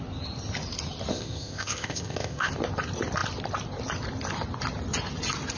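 A pug chewing and gnawing a piece of food, making irregular crunchy clicks.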